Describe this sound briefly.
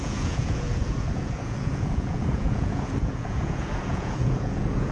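Steady low rumble of city traffic and wind on a bicycle-mounted camera's microphone.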